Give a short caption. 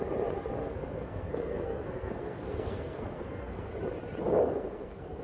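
Road and traffic noise heard while moving along a city street, with wind rushing over the microphone.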